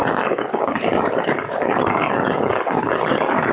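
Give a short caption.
Steady rain falling, a dense patter of drops, with two brief dips in level.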